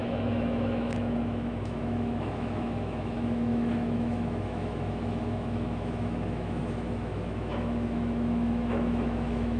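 Schindler in-ground hydraulic elevator's submersible pump motor running with a steady hum, pitched around B-flat.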